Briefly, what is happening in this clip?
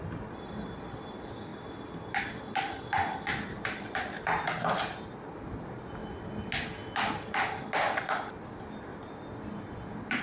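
Kitchen knife cutting through steamed dhokla and ticking against the bottom and rim of an aluminium pan, in runs of quick sharp clicks with short pauses between.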